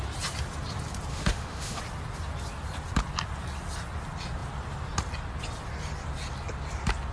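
Beach ball thumping as a small dog knocks it up into the air, five knocks spaced about every one and a half to two seconds, over a steady low rumble.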